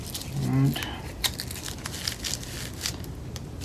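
Hook-and-loop (Velcro) backing of bronze abrasive pads crackling as the pads are pressed and fitted onto a brush's fins: an irregular scatter of short, sharp crackles and small rips.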